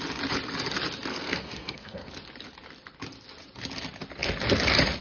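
Clear plastic wrapping crinkling as a packaged clothes iron is lifted and handled, with a louder burst of rustling near the end.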